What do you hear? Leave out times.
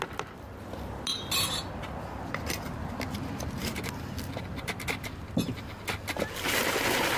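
A spoon sprinkling salt over eggplant wedges in a plastic bowl, with a few sharp clicks.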